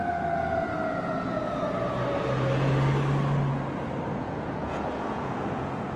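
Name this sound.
fire engine siren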